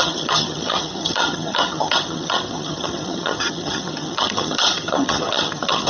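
A small dog licking peanut butter off a plastic plate: wet tongue-and-mouth clicks and smacks, about two to three a second, coming a little faster in the second half.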